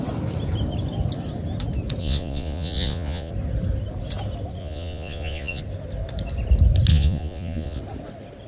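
Outdoor ambience with faint, scattered bird chirps. A low rumble swells up near the start and again about six and a half seconds in.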